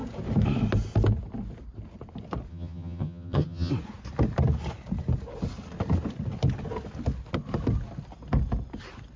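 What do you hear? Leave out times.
Irregular knocks, taps and scrapes of a Tucktec folding kayak's plastic hull panels being pressed and fitted together by hand.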